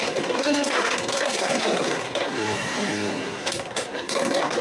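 Beyblade X tops, Driger Slash among them, clattering and clashing in a plastic stadium as a series of rapid clicks and knocks. Around the middle there is a brief steady buzzing whir, then more clicks.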